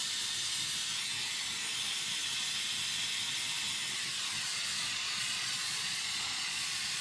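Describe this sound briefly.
Gas brazing torch flame hissing steadily while brazing the copper suction and discharge lines onto a replacement refrigerator compressor.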